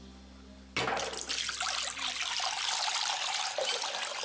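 Water poured in a stream into an empty metal cooking pot, splashing in suddenly about half a second in.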